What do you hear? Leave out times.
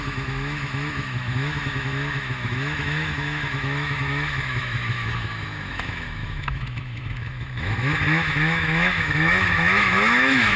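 Snowmobile engine under way with the throttle worked on and off.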